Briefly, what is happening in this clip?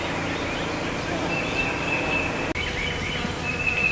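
Outdoor spring ambience.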